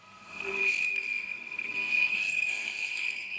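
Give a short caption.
Hand-held lathe scraping tool squealing against a spinning acrylic knob blank.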